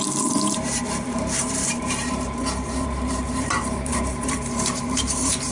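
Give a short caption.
Water running steadily into a sink and down its drain.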